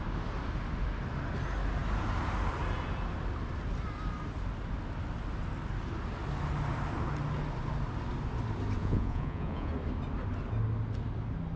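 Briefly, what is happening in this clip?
City street traffic: cars driving past in a steady stream, the noise swelling now and then as vehicles go by close.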